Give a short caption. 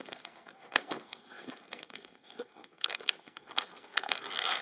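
Plastic packaging crinkling and a small cardboard box being handled and opened by hand.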